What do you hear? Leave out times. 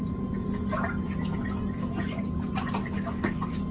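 Beer-kit wort being stirred with a long spoon in a plastic fermenting bucket: liquid swishing and dripping, with irregular light knocks of the spoon against the bucket. A steady low hum runs underneath.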